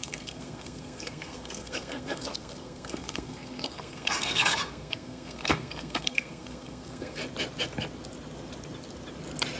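Chewing and crunching of food, with a fork clicking and scraping on a plate, over a steady low hum. A louder scrape comes about four seconds in and lasts about half a second, and sharp clicks follow about a second later.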